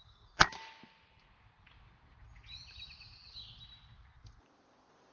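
A single shot from a .177 Walther RM8 UC PCP air rifle about half a second in: a sharp crack with a brief ringing tone, then a fainter knock about half a second later. Small birds chirp quietly afterwards.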